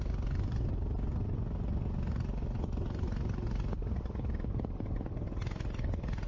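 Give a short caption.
Off-road go-kart's small engine running steadily while it drives along a dirt trail.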